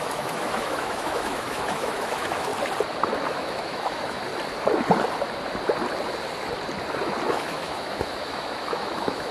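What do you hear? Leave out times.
Shallow river water rushing steadily over a stony bed.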